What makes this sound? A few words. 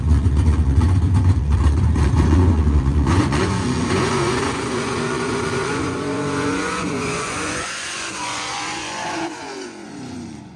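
race car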